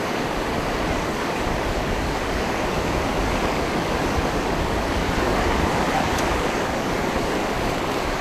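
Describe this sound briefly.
Steady rush of ocean surf on the shore, swelling a little now and then.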